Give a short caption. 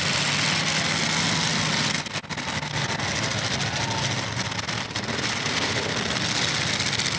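Several demolition derby cars' engines running together in a steady, dense din.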